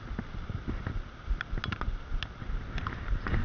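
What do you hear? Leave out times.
Heavy rain falling, a steady hiss, with a scatter of sharp taps close to the microphone.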